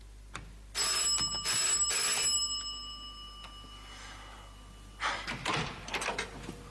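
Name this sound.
doorbell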